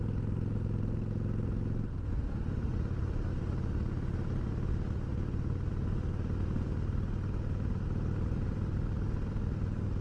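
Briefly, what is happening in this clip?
Harley-Davidson Heritage Softail's 1340 cc Evolution V-twin running steadily while riding, with wind rush over it.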